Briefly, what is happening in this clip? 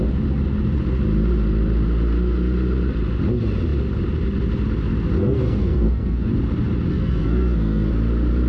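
BMW 1000 cc inline-four superbike with an Akrapovič exhaust running under way, the engine note rising and dipping with the throttle.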